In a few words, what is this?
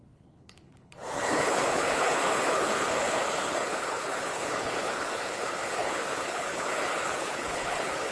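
hair dryer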